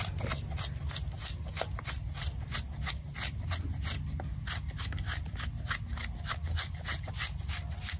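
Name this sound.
knife cutting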